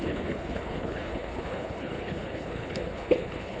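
Steady road and wind noise from a moving recumbent cycle, with a car that has just overtaken drawing away ahead. There is a brief knock a little after three seconds in.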